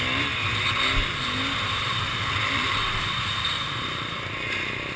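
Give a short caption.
Off-road motorcycle engine running at speed over sand, its pitch wavering up and down as the throttle opens and closes, under a steady rush of wind on the microphone.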